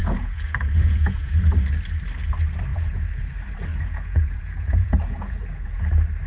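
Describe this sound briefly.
Boat engine idling with a low, steady rumble.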